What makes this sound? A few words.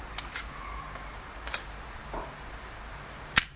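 pistol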